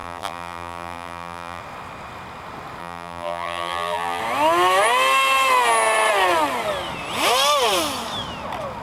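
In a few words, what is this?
model jet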